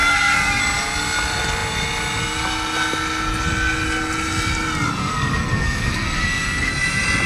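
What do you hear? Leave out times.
Radio-controlled model airplane's engine and propeller running in flight, buzzing steadily with its pitch shifting up and down.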